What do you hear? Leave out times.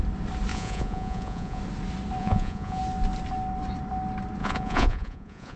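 Cabin sounds inside a parked car: a steady hum with scattered clicks and handling knocks.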